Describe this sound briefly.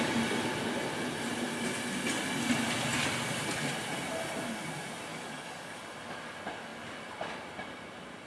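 Intercity Notte passenger coaches rolling past on the rails, wheels rumbling and clattering over rail joints.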